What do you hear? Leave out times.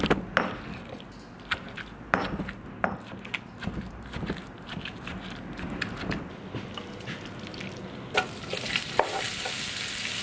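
A stone pestle pounding garlic, ginger and onion in a stone mortar, a run of sharp knocks.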